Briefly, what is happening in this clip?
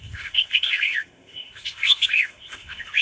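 Red-whiskered bulbul singing: short, quick whistled phrases repeated with brief pauses.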